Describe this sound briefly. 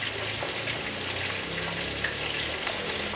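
Whole basasong fish shallow-frying in hot oil: a steady sizzle full of small pops and crackles.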